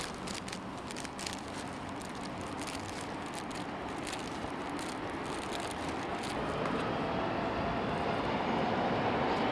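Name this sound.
street traffic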